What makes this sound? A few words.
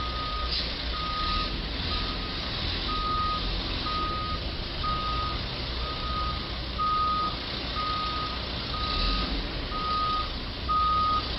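reversing alarm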